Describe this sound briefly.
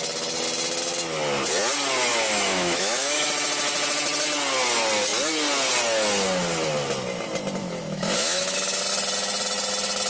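Yamaha RX-King 135cc single-cylinder two-stroke engine being revved in repeated quick throttle blips, the pitch shooting up and falling back each time. Between the blips it settles briefly into a steady idle.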